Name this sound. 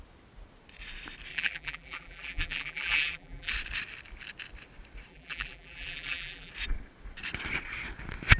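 handling noise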